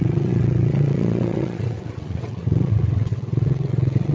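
Motorcycle engine running under way, heard from on the bike. The engine note drops briefly a little past halfway through, then picks up again.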